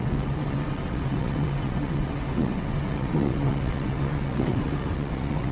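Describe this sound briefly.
Cabin running sound of a 1995 Nissan Diesel RM (U-RM210GSN) route bus under way, its FE6 diesel engine and driveline running steadily.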